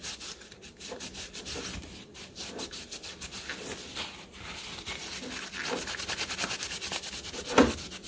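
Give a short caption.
Alcohol-soaked paper towel rubbed quickly back and forth over the copper cold plate of a CPU liquid-cooler pump block, wiping off old thermal paste.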